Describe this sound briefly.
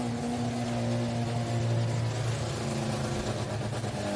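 Airbus A320's jet engines running at taxi power as it rolls close past, a steady low drone.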